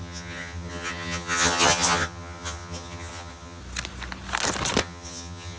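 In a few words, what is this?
binder pages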